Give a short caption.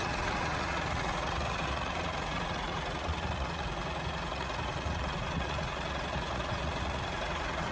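Tractor engine running steadily.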